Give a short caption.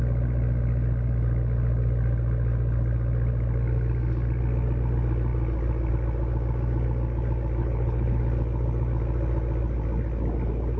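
2016 Dodge Challenger Hellcat's supercharged 6.2-litre Hemi V8 idling steadily through Vibrant mufflers, a low, even exhaust note.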